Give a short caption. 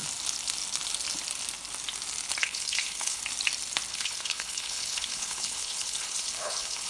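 Potato cakes sizzling steadily in hot oil in a frying pan. Scattered clicks and scrapes come from a spatula and fork as the cakes are turned.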